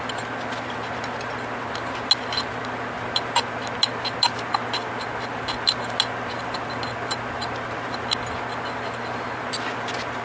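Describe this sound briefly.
Sharp metallic clinks and taps of hand tools and bolts on the engine during teardown, a dozen or so at irregular intervals.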